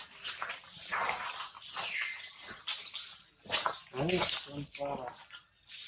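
Macaques calling: a run of short, high-pitched squeaks, with a brief lower-pitched call about four seconds in.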